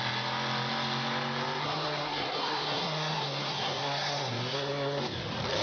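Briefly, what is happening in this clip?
Mud truck's engine held at high revs as it drives out of the mud pit.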